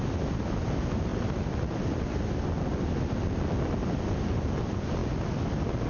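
Steady, loud wind buffeting the microphone of a camera mounted on a radio-controlled model airplane in flight, a deep, even rush of air noise with no clear engine tone.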